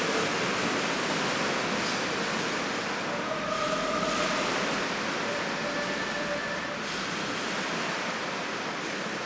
Southbank, London, UK - Under Blackfriars Bridge
Recorded with a pair of DPA4060s and a Marantz PMD661.